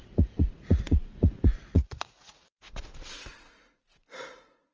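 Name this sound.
sound effect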